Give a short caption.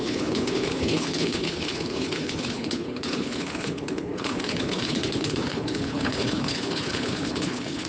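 Electric arc welding on steel exhaust pipe: a steady crackling hiss broken by frequent sharp pops, over a low hum.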